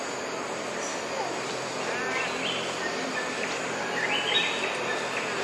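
Steady outdoor insect drone with a faint high whine, and short stepped chirping calls twice, about two and four seconds in.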